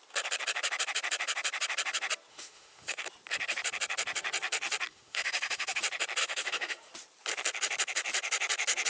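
Hand file rasping the end of an old wooden rake handle to thin it down, in quick back-and-forth strokes. The filing comes in three bouts with short pauses between them.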